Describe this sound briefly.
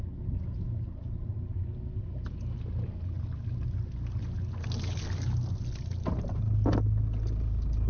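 Shrimp cast net being hauled in and lifted out of the water, with water pouring and dripping off the mesh in two rushes and scattered small ticks.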